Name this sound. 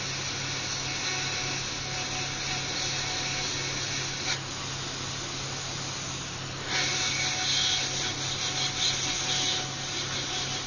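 hot air gun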